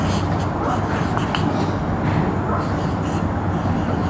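Marker pen writing on a whiteboard: faint, short scratching strokes over a steady background hum.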